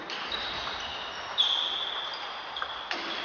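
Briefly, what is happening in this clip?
A few sharp, irregular clicks of celluloid table tennis balls striking tables and bats, each with a short high ring, echoing in a large sports hall.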